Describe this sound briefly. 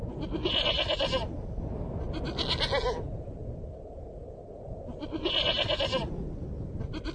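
Long-tailed goral calls.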